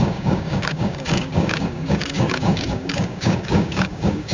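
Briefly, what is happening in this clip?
Steam locomotive working under steam as it approaches.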